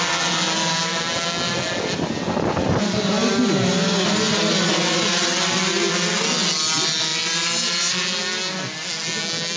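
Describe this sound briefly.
Two-stroke 125cc underbone racing motorcycles running at high revs as they pass, their engines rising and falling in pitch through throttle changes and gear shifts.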